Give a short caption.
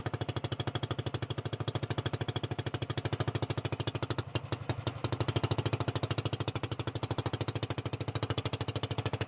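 Motorized outrigger boat's engine running steadily at cruising speed, a loud, fast, even putter.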